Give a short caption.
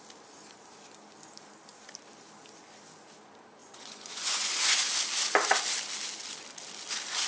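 Light drips and clicks as water is poured into a bowl.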